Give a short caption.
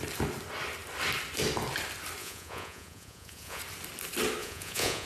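Slime loaded with foam beads being squeezed and kneaded by hand in a glass bowl.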